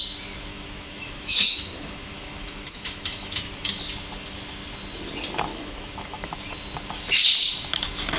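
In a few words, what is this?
marmoset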